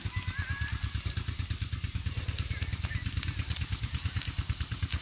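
An engine running steadily nearby, a low even thudding of about nine beats a second, over the faint crackling sizzle of mince frying on the griddle.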